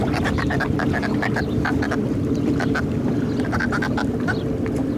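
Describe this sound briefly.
Boat motor running steadily, a low hum of several even tones.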